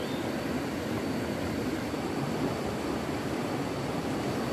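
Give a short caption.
Stream water running steadily.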